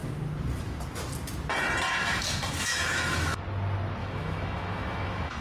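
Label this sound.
plastic packaging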